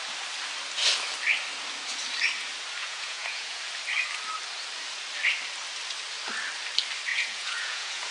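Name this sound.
birds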